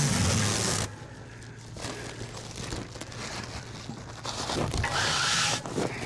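Plastic bale-wrap film crinkling and tearing as it is handled, in two loud bursts: one about a second long at the start, another about five seconds in, with quieter crackling between.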